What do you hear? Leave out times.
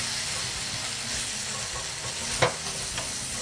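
Seitán strips in chimichurri sizzling steadily in a hot frying pan while a wooden spatula stirs them.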